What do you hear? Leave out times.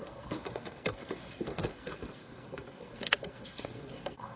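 Scattered light clicks, knocks and rattles of a Char-Griller charcoal grill being handled.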